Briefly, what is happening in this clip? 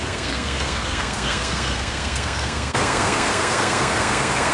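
Steady, even outdoor rushing noise with no speech.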